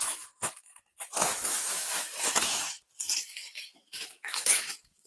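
Clear plastic stretch wrap crinkling and rustling as it is pulled and peeled off a cardboard box. It comes in irregular bursts, the longest lasting over a second, followed by several short crackles.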